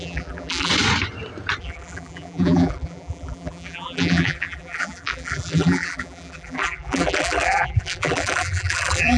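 Skateboard wheels rolling on concrete with a steady rumble that comes up close and grows louder over the last few seconds. Scattered sharp clacks of boards hitting the concrete sound throughout.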